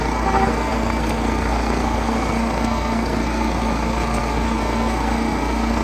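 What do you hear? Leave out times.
A van's engine idling steadily.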